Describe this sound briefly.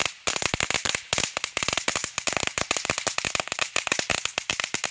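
A 350-count string of Shougun lady finger firecrackers going off: a rapid, unbroken crackle of small bangs that starts suddenly and keeps going.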